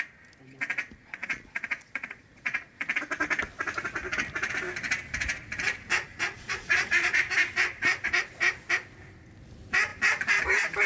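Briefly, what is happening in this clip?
Ducks quacking in long, fast runs of evenly repeated quacks, three runs with short pauses between them.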